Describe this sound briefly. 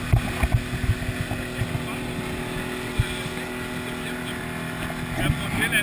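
Four-stroke Honda outboard motor running steadily as it drives an inflatable boat at speed.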